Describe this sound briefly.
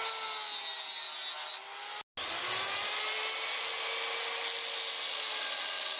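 Electric angle grinder with a cut-off disc cutting square steel tube; its whine sags in pitch as the disc bites into the metal and climbs back as the load eases, over and over.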